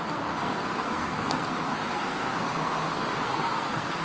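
Steady faint hiss of background noise, with a couple of faint ticks near the start and about one and a half seconds in.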